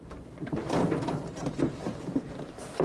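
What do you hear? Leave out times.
Rustling and a string of sharp knocks and clicks from a person getting up and moving about in a small room.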